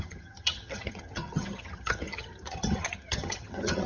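Wet squelching and smacking of raw chicken pieces being worked by hand in tomato paste and seasoning inside an aluminium pot, in irregular short bursts.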